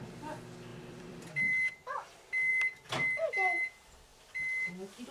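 Microwave oven humming steadily, then its hum cuts out about a second in as the cycle finishes. A run of short, high end-of-cycle beeps follows, with a sharp click among them.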